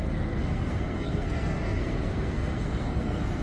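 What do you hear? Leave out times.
Steady low rumble of a Thames Clippers Uber Boat catamaran passing close on the river, even throughout.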